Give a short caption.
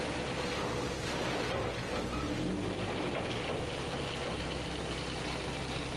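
Ford L9000 dump truck's diesel engine running steadily with a broad hiss over it, as the truck backs along while tailgate-spreading gravel.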